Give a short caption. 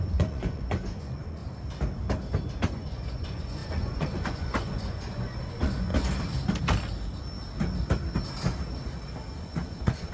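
Narrow-gauge train cars rolling along the track.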